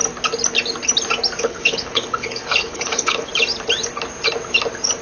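Cross slide of a South Bend lathe being cranked forward by its cross-feed handwheel, giving many light, irregular metal clicks and ticks. A faint, steady high-pitched tone runs underneath.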